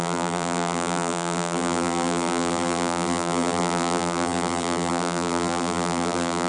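Waterfall plunging down a rock face into a gorge: a steady rush of falling water.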